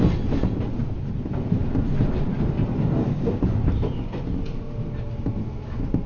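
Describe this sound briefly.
Enshu Railway 1000 series electric train running, its traction motors whining in several tones that fall in pitch as the train slows, over wheel rumble and clacks at the rail joints.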